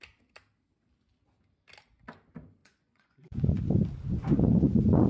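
A few faint clicks of rifle handling, then a low rumbling noise sets in, and near the end a single sharp, loud crack of a .308 Winchester rifle shot.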